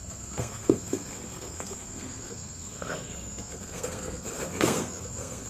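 A rubber-soled sandal and its straps handled in the hands, giving a few soft knocks and rustles, the loudest about four and a half seconds in. A steady high-pitched tone runs underneath.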